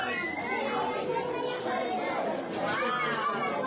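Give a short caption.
Overlapping chatter of many voices, children's among them, at a steady level.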